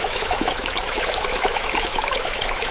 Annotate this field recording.
surely, this newly discovered ancient Artmaniskis mound becomes my favourite place. it is unreachable by cars, so for this reason it is somekind "in wilderness"